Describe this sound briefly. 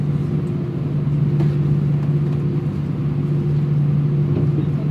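Steady low hum of an Airbus A320's engines at idle, heard inside the cabin as the jet taxis slowly to the gate.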